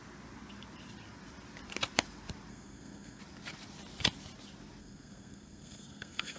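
Cardboard coin folder being handled and opened by hand: scattered short clicks and rustles of card and paper, in small clusters, the loudest about four seconds in.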